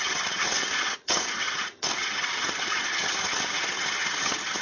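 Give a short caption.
Wire-feed welder arc crackling and hissing while welding hex bolt heads to a steel plate.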